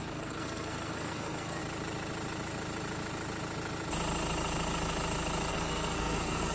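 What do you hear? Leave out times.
Mini Cooper SD's four-cylinder turbodiesel idling steadily.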